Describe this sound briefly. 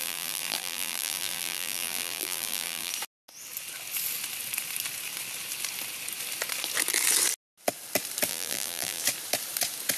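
Whole tire track eels sizzling on a hot stone slab over a crackling wood fire.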